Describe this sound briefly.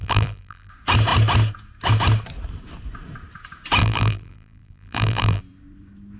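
Airsoft rifle firing in bursts: one long rapid string.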